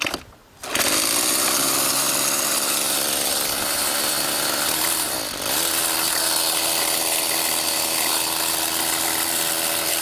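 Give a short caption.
Small 32cc two-stroke Craftsman string-trimmer engine, converted into a canoe outboard motor.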